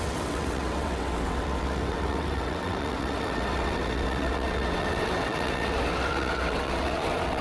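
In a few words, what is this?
subway train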